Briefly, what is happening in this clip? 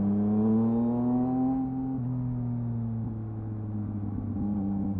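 2023 Yamaha MT-09's inline three-cylinder engine through a LeoVince LV Race exhaust, pulling under acceleration with the pitch climbing.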